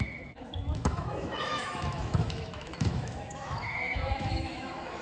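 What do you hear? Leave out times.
Volleyball being struck again and again in a rally, with sharp thuds of the ball on hands and the sprung wooden floor, amid players calling out to each other in a large gym hall.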